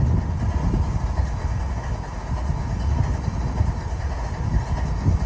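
Diesel-electric freight locomotives idling: a steady low rumble.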